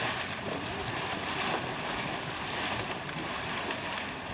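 Hot muddy water churning and splashing in a steaming thermal spring, a steady surging rush of water and steam.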